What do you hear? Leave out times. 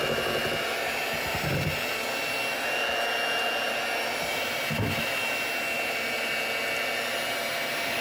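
Electric hand mixer running steadily on its low setting, its beaters whirring through cake batter in a stainless steel bowl, with a few short knocks.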